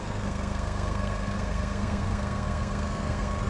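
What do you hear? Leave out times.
A small fishing boat's engine running steadily with a low, even drone.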